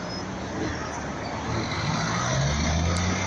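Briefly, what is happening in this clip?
City street traffic picked up by a smartphone's built-in microphone: a steady hum of road noise.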